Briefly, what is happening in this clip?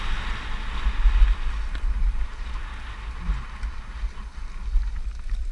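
Wind buffeting a helmet camera's microphone on a fast mountain-bike descent, a heavy continuous low rumble with the hiss of tyres on a dry dirt trail over it.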